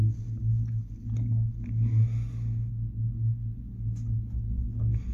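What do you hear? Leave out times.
Cable car gondola riding along its cable: a steady low hum and rumble inside the cabin, wavering in level, with brief soft hissing now and then.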